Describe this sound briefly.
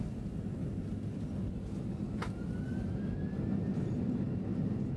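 Boeing 747 rolling out on the runway after touchdown, heard from inside the cabin.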